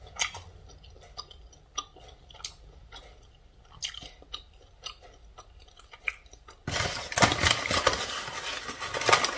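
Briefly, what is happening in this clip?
A person chewing a bite of breaded chicken nugget with her mouth closed: soft, scattered, wet mouth clicks.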